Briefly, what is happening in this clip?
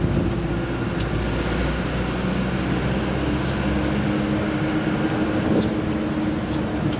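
Loaded cargo truck's diesel engine running under way, heard inside the cab over tyre and road noise, its pitch shifting a few times as it pulls.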